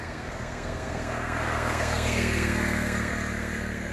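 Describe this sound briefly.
Road vehicles passing by.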